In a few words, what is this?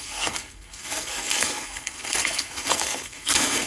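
artificial flowers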